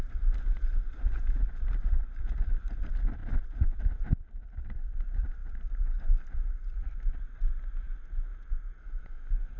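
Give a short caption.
Breaking surf rushing and splashing around a kayak and its deck-mounted action camera, with a heavy low rumble of wind and water on the microphone, as the kayak is carried through the waves onto the beach.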